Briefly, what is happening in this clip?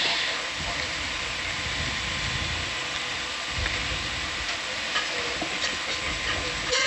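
Steady low background hiss.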